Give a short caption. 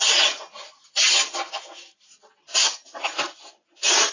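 A freshly sharpened Japanese usuba kitchen knife slicing through a sheet of paper held in the hand.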